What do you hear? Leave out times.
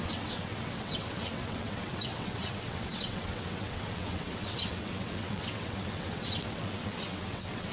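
Eurasian tree sparrows chirping.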